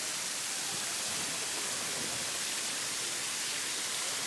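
Large ornamental fountain, the Monument aux Girondins fountain, with water splashing steadily over its rockwork into the basin in a constant, even rush.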